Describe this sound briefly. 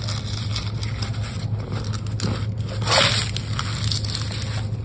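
A tortoise's shell scraping and knocking against a rusty metal stovepipe, with dry leaves crackling and crunching under it as it moves.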